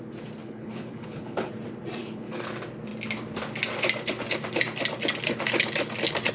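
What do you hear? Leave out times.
Rapid, irregular clicking from a small object being worked in the hands. A few scattered clicks.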